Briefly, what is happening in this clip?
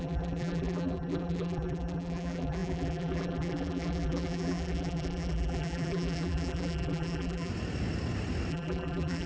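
Norfolk Southern rock train's hopper cars rolling past a road crossing: a steady low rumble of steel wheels on rail, with scattered faint clicks from the wheels crossing rail joints.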